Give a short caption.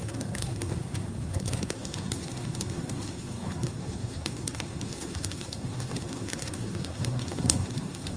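Firewood burning with a steady low rumble and many scattered crackles and snaps, a few of them louder pops.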